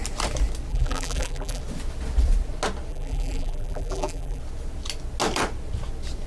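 Foil wrapper of a Topps Finest football card pack crinkling as it is opened, then trading cards rustling as they are handled and sorted, with a few sharp clicks of card on card.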